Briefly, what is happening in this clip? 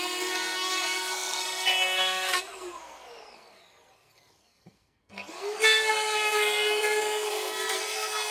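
TOTAL TL7508226 handheld electric planer cutting across hard meranti wood in two long passes, a steady motor hum under the hiss of the blades shaving the wood.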